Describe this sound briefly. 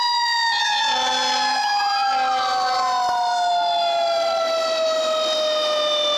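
Fire engine's sirens wailing as it responds to a call.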